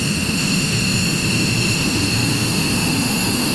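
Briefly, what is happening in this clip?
F-15E Strike Eagle twin jet engines running at taxi power, a steady high turbine whine over a rushing hiss.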